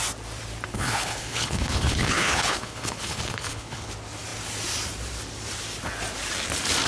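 A dome tent's door zipper being pulled along in a few rasping runs, with the nylon tent fabric rustling; the loudest run comes about one and a half seconds in and another near the end.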